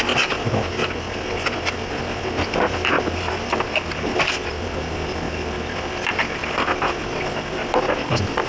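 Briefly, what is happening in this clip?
Scattered small clicks, ticks and clatter of a screwdriver taking Phillips-head screws out of a car instrument-cluster bezel and gauge housing, with loose screws and parts set down on a wooden table, over a faint steady hum.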